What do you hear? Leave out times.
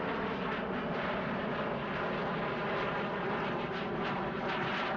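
Avro Vulcan XH558's four Rolls-Royce Olympus turbojets during a flypast: loud jet noise with a whine over it.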